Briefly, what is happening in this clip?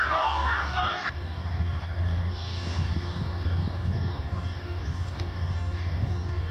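A steady low rumble with a faint background hiss.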